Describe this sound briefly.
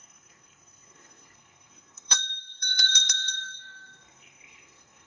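Hanging brass temple bell rung: one strike.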